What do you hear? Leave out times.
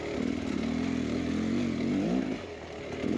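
Two-stroke single-cylinder engine of a Beta X Trainer 300 dirt bike being ridden, its pitch rising and falling constantly with the throttle.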